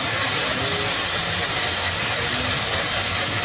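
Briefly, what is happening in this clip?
Gas welding torch hissing steadily as it welds a steel two-stroke exhaust expansion chamber.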